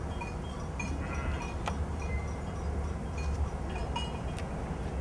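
Small bells on a grazing flock of sheep clinking irregularly at several pitches, over a low steady rumble.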